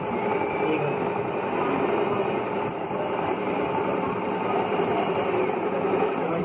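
Electric sewing machine running steadily, its needle stitching a row of red decorative stitches.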